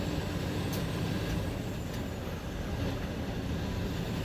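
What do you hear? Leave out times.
Heavy truck's engine running steadily as it drives.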